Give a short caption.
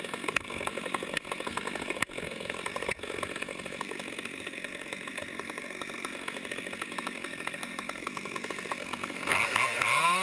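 Stihl two-stroke chainsaw idling.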